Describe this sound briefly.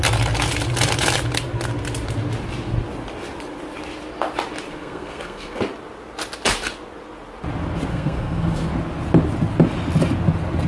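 Light handling noises.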